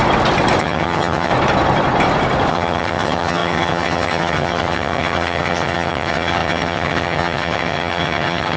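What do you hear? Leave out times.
Heavy diesel truck engines running steadily, with one short sharp click late on.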